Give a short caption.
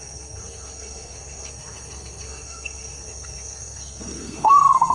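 Zebra dove (perkutut) cooing.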